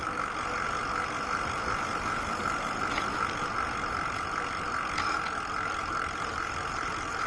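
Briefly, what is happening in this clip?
Steady hum and rumble of a bicycle being ridden along a paved path, with a few sharp clicks or knocks, three in all, spread through the ride.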